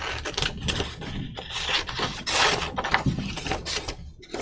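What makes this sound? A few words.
paper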